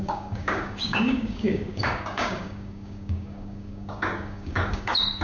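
Table tennis rally: the celluloid ball clicking off paddles and the table at about three hits a second, with a pause of about a second midway before play picks up again.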